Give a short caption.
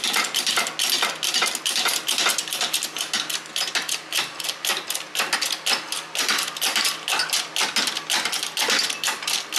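Hydraulic shop press being pumped by hand in quick short strokes.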